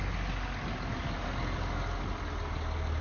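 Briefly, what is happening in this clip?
Heavy wrecker's diesel engine running steadily as it tows a broken-down truck.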